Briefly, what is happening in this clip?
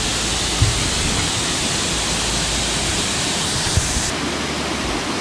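Steady rushing of a small waterfall cascading down a rock face.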